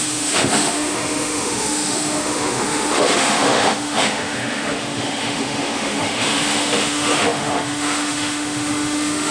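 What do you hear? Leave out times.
Electrolux 87 vacuum cleaner running steadily, a constant motor hum with a rush of air, as its long bent crevice tool sucks dust out of a thick cloth vacuum bag. Short knocks and rustles come from the nozzle working inside the fabric.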